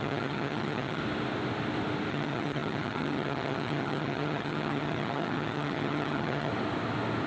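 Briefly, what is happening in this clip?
Electric locomotive and passenger coaches rolling slowly past at close range.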